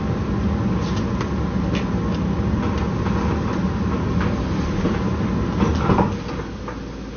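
Tarot cards and the deck handled on a wooden tabletop: scattered light clicks and taps, with a louder knock about five and a half seconds in as the deck is set down. Under it a steady low hum that drops away shortly after the knock.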